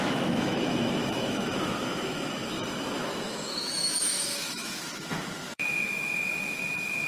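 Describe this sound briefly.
Brussels metro Type M6 train running in along the platform and braking to a stop.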